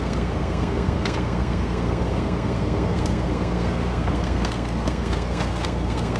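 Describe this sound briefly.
Steady hum of banknote-paper reel-handling machinery in a paper mill.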